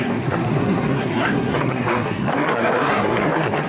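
Wind buffeting the microphone on a moving motorcycle ride, a loud, steady low rumble mixed with the bikes' running noise, with faint voices over it.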